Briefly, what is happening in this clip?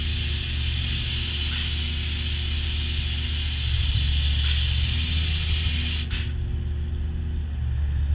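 Plural-component spray gun hissing as it sprays epoxy onto the manhole walls.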